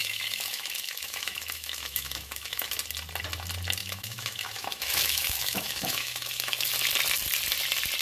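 Whole red jalapeño peppers frying in hot oil in a pot: a continuous crackling sizzle, spitting as the moisture in the peppers meets the oil. It grows louder about five seconds in, as a spatula turns the peppers.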